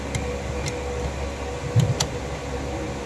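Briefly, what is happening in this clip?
A few light plastic clicks and taps as fingers work the small levers of an Epson L6170's paper-feed assembly.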